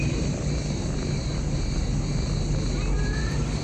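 Steady high insect drone over a low rumble, with two brief high chirps, one just after the start and one about three seconds in.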